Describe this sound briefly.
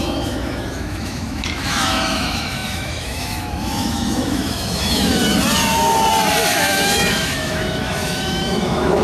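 FPV racing quadcopter flying: its motors and propellers whine.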